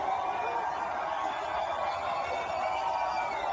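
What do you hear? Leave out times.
A large crowd cheering and shouting, many voices overlapping at a steady level.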